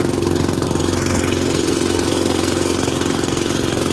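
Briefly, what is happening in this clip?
Outrigger boat's engine running steadily under way, an even, unchanging engine note, with water and wind hiss over it.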